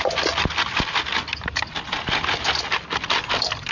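Live shrimp shaken out of a plastic-bottle trap into a metal basin: a dense, irregular patter of small taps and clicks as they drop and flip against the metal and the plastic.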